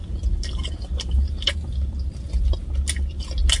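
A person chewing a bagel thin spread with cream cheese: irregular small clicks and crunches from the mouth, over a low steady rumble.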